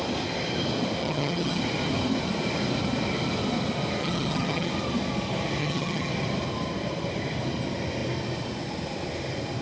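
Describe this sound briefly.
London Underground Central line 1992-stock train pulling into the platform and braking to a stop.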